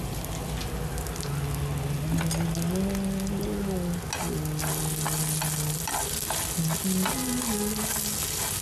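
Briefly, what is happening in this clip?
Small anchovies frying crisp in oil in a metal pan, sizzling, while they are stirred: the utensil scrapes and clicks against the pan many times.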